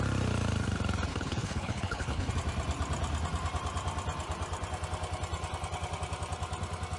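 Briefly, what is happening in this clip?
Royal Enfield Bullet Trials 500's air-cooled single-cylinder engine idling with an even, steady pulse.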